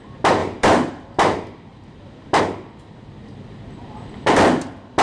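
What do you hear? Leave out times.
Ruger LCP .380 pocket pistol fired repeatedly in an indoor range, each shot a sharp bang with a ringing echo, some in quick pairs.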